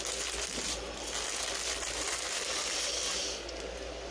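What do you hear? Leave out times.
Plastic packaging of a paper-quilling tool kit crinkling and rustling as it is handled.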